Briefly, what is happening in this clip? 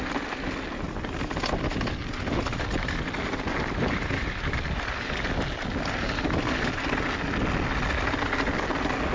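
Wind buffeting the microphone over the noise of a mountain bike rolling downhill, tyres and frame rattling with many small knocks.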